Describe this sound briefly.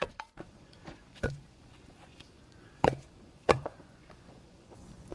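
Hatchet chopping into a log.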